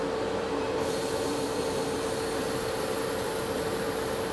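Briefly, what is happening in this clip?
Laser cutter running as it cuts a plastic sheet: a steady machine hiss and hum with one constant tone.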